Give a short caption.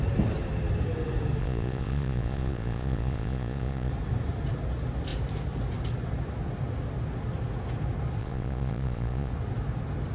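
Yokohama Municipal Subway Blue Line train running, heard at the gangway between cars.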